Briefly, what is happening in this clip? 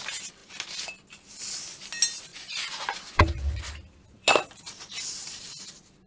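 Sheet of patterned paper being torn along a steel ruler and handled, several rustling rips with light metallic clinks from the ruler.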